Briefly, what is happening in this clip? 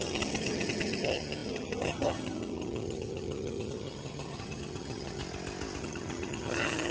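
Husqvarna 455 Rancher two-stroke chainsaw dropping back to idle.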